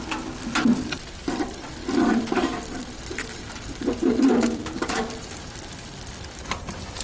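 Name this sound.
frying pan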